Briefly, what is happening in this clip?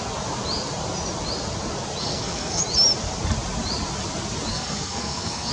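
Forest birdsong over a steady rushing background.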